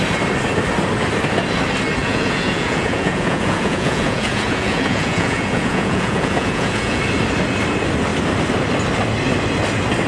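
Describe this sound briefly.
Freight train boxcars rolling past close by: a steady, loud rumble and clatter of steel wheels on the rails, with brief high squeals from the wheels.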